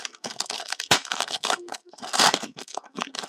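Trading-card pack wrapper being torn open and crinkled by hand, in irregular bursts with a sharp snap about a second in and the loudest rustle a little past halfway.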